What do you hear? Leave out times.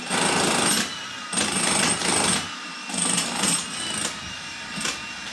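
Power drill boring into a concrete column.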